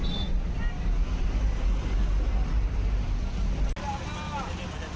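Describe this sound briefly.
Loud, steady low rumble of a bus engine and road noise inside the driver's cab while driving through city traffic.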